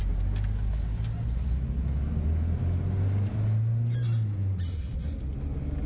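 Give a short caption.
1985 Toyota pickup's fuel-injected 2.4-litre four-cylinder heard from inside the cab, pulling away and accelerating; its note climbs.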